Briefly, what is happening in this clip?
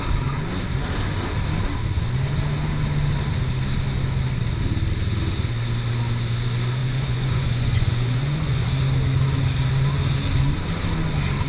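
Stand-up jet ski engine running at speed, its pitch rising and falling with throttle changes, over a steady rush of water spray and wind.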